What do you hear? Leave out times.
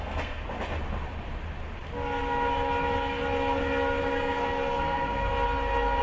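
Multi-tone train horn with the steady rumble of a moving passenger train beneath it.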